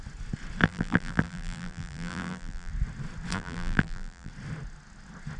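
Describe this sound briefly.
Sharp clicks and light knocks of gear being handled on an aluminium jon boat, over a low rumble.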